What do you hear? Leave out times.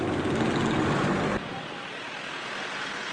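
Road traffic.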